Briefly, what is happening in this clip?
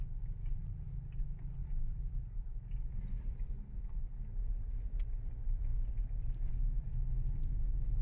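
Steady low rumble of a car's engine and tyres heard from inside the cabin while driving slowly on an unpaved road, with a faint click or two.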